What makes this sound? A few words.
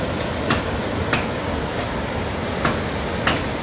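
seashore ambience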